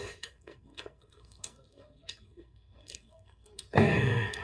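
Close-up eating sounds: wet chewing of spicy webfoot octopus and rice, with scattered small clicks of a metal fork against the plate. A louder, longer noise starts about four seconds in.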